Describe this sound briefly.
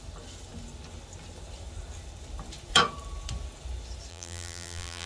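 Chopped garlic sizzling faintly in oil in a nonstick frying pan while a silicone spatula stirs, scrapes and taps the pan.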